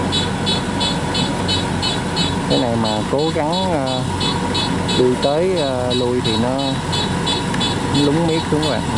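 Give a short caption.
Kubota DC-93 combine harvester's diesel engine running hard as the tracked machine works in deep mud.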